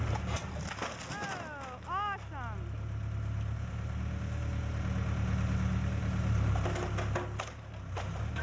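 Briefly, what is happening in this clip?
Case Construction King backhoe loader's diesel engine running steadily under hydraulic load as its bucket tears into a garage's timber roof, with wood cracking and splintering.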